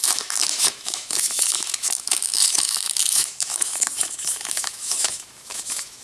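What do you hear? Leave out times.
Paper wrapper of a 2018 Topps Gypsy Queen baseball card pack being torn open and crinkled in the hands.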